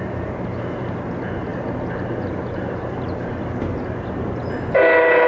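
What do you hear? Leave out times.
Diesel passenger train approaching with a low rumble that slowly grows louder.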